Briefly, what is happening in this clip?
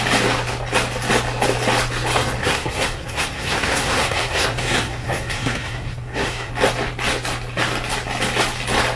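Thin plastic bag crinkling and rustling in irregular bursts as small foam balls are shaken out of it into a blaster's hopper. A steady low hum sits underneath.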